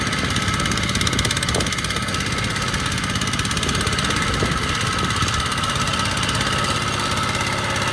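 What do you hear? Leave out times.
Two-wheel walking tractor's single-cylinder diesel engine running steadily under load as it pulls a loaded rice trailer through mud.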